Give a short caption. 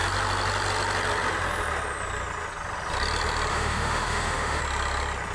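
Terex TLB 740S backhoe loader's diesel engine working as the machine pushes soil and loads it into a tipper truck, its revs rising and falling several times with the load.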